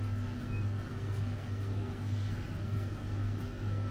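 Steady low mechanical hum, wavering slightly, with a faint high whine above it.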